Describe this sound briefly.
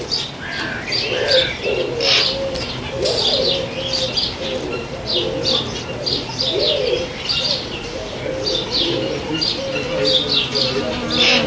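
Birds calling.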